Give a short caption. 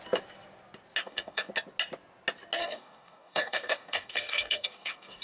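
A metal hand tool clinking and scraping against a sand-casting mold, rapid sharp metallic taps that ring briefly.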